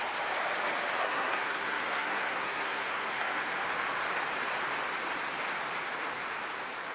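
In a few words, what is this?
applause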